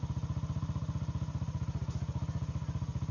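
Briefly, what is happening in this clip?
A small engine running steadily at idle.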